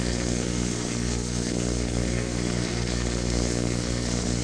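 Stick (shielded metal arc) welding on mild steel plate: the electrode's arc burning steadily as a bead is laid, an even hiss over a steady low hum.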